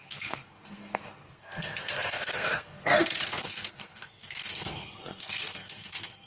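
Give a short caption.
Irregular knocks, clicks and clatter of kitchen handling: utensils and objects being set down and moved, with the phone being handled.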